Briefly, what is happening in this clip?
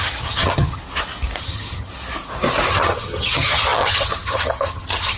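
Hands pressing and sliding over the protective top sheet of a diamond painting canvas, giving faint, irregular rustles and crinkles with a few soft taps.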